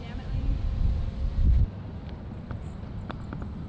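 Wind buffeting the microphone outdoors, gusting louder and then cutting off abruptly about two seconds in. After that comes quieter open-air background with a few faint clicks.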